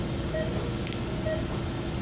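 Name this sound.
patient monitor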